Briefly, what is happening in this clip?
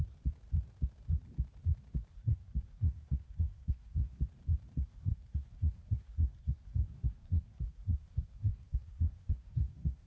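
A human heart beating steadily, heard up close as a regular run of dull low lub-dub beats. It is recorded just after a Monster energy drink taken in the bath and pressure on the chest.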